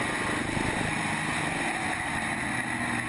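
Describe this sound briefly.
SK modified race car's small-block V8 running hard at racing speed, heard from on board the car, its engine note rising and falling as it laps the oval.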